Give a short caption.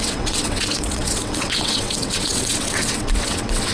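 Aluminium foil and paper crinkling and rustling in the hands as a small foil-wrapped apple pie is handled and wrapped, a steady run of small crackles.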